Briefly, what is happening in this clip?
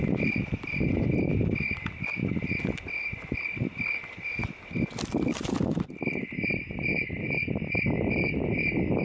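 Crickets chirping in a fast, even pulse that never lets up.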